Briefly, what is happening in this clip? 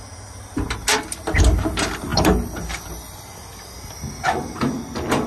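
Service-truck body compartment doors and their latches being opened and shut: a scattered series of clunks, clicks and knocks.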